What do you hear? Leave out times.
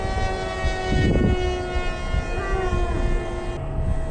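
Wind rumbling on the microphone under a steady high hum.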